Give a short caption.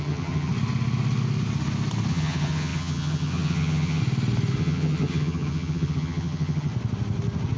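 A motor vehicle engine running close by with a steady, low, rapid pulsing, in street traffic.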